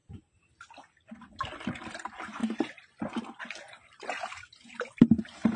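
Shallow muddy water sloshing and splashing as hands grope in a mud burrow under the water. It is irregular, starts about one and a half seconds in, and has one sharp splash a little past five seconds.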